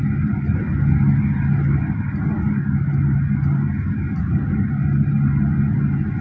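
Hyundai Staria van driving at speed, heard from inside the cabin: a steady hum of engine and tyre noise with an even low drone.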